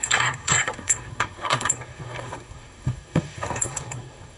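Handling noise: a run of irregular small clicks, knocks and rustles as the camera and small toy objects are moved about, with one heavier knock about three seconds in.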